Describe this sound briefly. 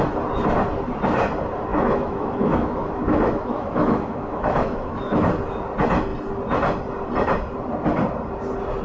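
Minamiaso Railway MT-4000 diesel railcar running at speed, its engine droning steadily under a fast, regular clickety-clack of wheels over rail joints.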